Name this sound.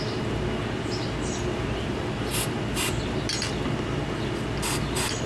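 license plate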